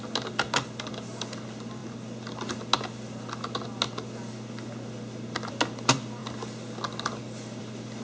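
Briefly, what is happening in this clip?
Typing on a computer keyboard: irregular key clicks, some in quick runs, over a steady low hum.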